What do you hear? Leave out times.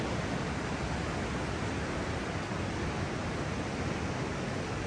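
Niagara River's class 6 whitewater rapids rushing close by, a dense, even wash of churning water that holds steady throughout.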